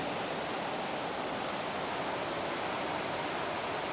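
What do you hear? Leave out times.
Ocean surf breaking and washing onto a rocky shore, a steady rushing wash with no separate crashes standing out.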